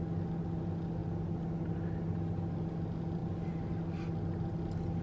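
Steady hum of a car engine running, heard from inside the cabin.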